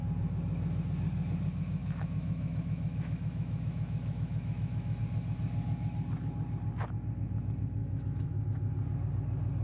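Chevy K10 pickup's engine and exhaust running steadily while the truck is driven, heard from inside the cab as a low drone with a fast even pulse. A few light clicks stand out, the sharpest about six and a half seconds in.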